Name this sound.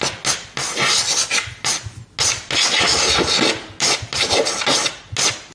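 pen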